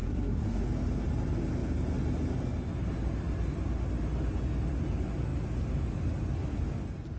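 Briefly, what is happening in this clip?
DAF XG truck on the move.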